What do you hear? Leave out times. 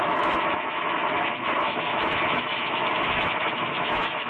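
Brazing torch flame burning steadily against the copper joints of a new heat-pump reversing valve, a continuous rushing hiss with small swells in loudness.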